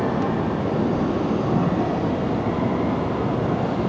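Steady low rumble of a locomotive-hauled train approaching slowly along the platform track while still some way off, heard against the echoing hum of a large covered station.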